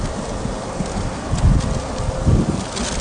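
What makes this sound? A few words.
wind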